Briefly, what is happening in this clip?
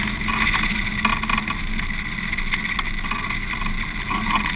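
Wind rushing over a camera microphone mounted on a hang glider in flight: a steady buffeting noise.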